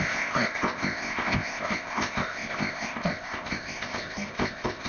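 Small hobby servo motor rocking an acrylic waveboard back and forth, making a quiet mechanical whir with many small irregular clicks.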